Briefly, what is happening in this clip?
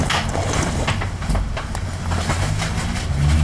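1999 Isuzu Cubic KC-LV380N diesel bus engine running with a steady low hum.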